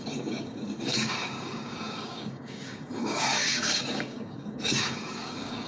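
Pistons sliding and scraping by hand inside a pair of freshly bored two-stroke motorcycle cylinders, with a few sharp metal knocks and one longer scrape a little before the middle.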